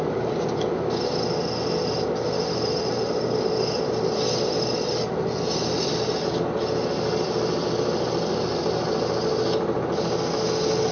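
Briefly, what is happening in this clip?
Fine 320-grit sandpaper hissing against a pine spindle turning slowly on a Jet wood lathe, over the lathe's steady motor hum.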